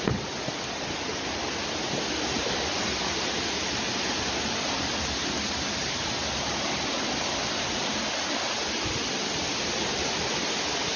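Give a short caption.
Steady rush of a waterfall's falling water, an even noise with no change.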